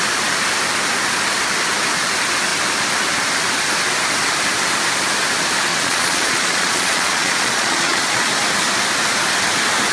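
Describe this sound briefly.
Water cascading over rocks in a woodland mountain stream and waterfall: a steady, even rush.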